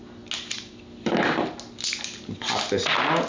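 Plastic battery packaging crinkling and tearing in hand, in several short uneven bursts.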